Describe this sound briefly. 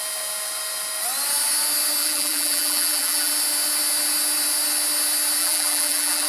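Compact cordless drill on low speed drilling pilot holes into the face of a Suzuki TS50 engine's left-side crankshaft oil seal.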